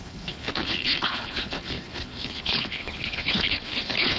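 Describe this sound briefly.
Footsteps scrambling over loose rock and gravel.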